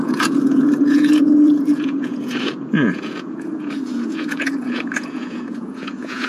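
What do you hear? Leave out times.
Close-up chewing of a breaded chicken tender, with wet mouth clicks and light scraping, over a steady low hum.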